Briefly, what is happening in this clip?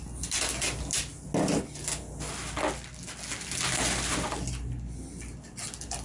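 Plastic bubble wrap rustling and crinkling as it is handled and wrapped around a small box, with irregular crackles and sharp clicks.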